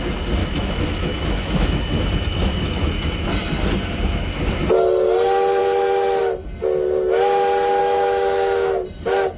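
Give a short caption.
Cab of V&T #29, a 1916 Baldwin steam locomotive, under way: a rumble with steam hiss and rail clatter.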